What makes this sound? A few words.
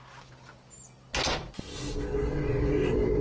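door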